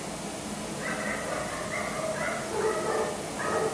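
Dogs barking in the distance, faint: a string of short barks repeating every half second or so, starting about a second in.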